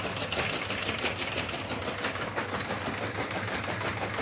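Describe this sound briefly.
A small engine running steadily with a fast, even clatter, growing gradually louder.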